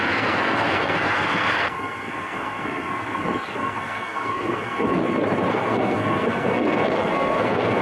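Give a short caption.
Twin-engine Airbus A330 jet airliner passing low on final approach and touching down, its engines loud and steady.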